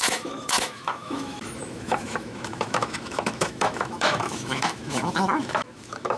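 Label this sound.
nail gun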